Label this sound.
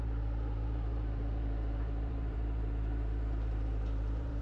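engine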